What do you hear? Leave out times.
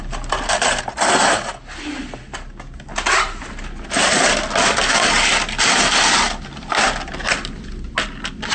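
Glass marbles clicking and rattling as they are tipped out of clear plastic clamshell boxes onto a plastic tray, with the boxes crinkling.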